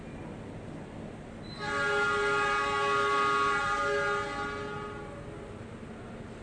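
Diesel locomotive horn sounding one long chord-like blast of about two and a half seconds, a train's departure signal, over a steady station rumble.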